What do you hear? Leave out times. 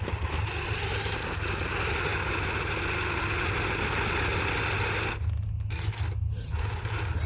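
Axial Capra 1.9 RC crawler's brushed-motor drivetrain running in bursts as it tries to climb a steep sandstone rock step on its stock Nitto tyres, with the tyres and chassis scraping on the rock. The throttle cuts off and comes back many times, leaving short gaps.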